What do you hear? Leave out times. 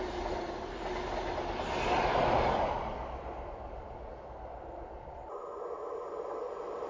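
A CrossCountry passenger train passing close by on the line.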